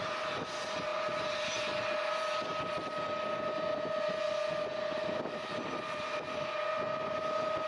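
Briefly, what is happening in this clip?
Jet engines of a large military transport aircraft running loud, with a steady high whine over a rushing roar.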